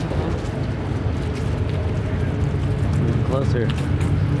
crossing the street with GPS phone, Aporee workshop
radio aporee sound tracks workshop GPS positioning walk part 4